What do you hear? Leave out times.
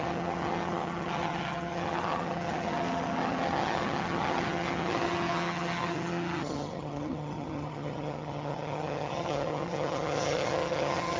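Ski race boats' engines running flat out as two boats pass one after the other, loud and steady.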